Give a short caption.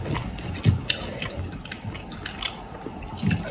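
A person eating with her fingers: quiet chewing with scattered small clicks and smacks.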